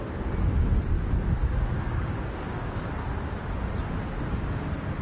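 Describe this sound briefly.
Jet engines of a taxiing Boeing 777-200ER (Rolls-Royce Trent 800s) running at low taxi power.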